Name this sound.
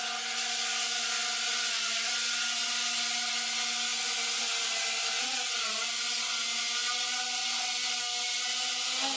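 drone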